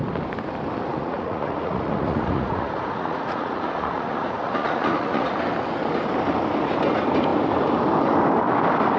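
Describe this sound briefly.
A train rolling past.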